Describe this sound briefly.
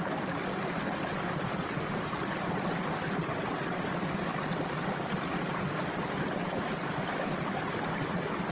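Shallow creek water running steadily over rocks: an even, unbroken rush.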